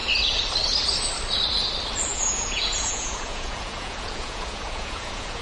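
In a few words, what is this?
bird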